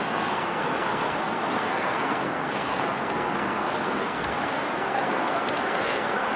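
Steady outdoor background noise with faint, sparse high clicks over it.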